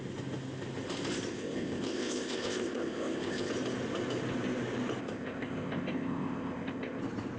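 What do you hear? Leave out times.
Ohmi Railway electric train 805F passing along the line, its wheels clacking over the rail joints.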